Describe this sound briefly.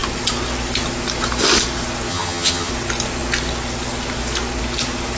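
A man chewing grilled pork belly.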